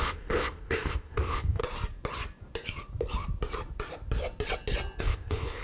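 A spoon scraping cream out of a stainless steel mixing bowl in quick repeated strokes, about three or four a second.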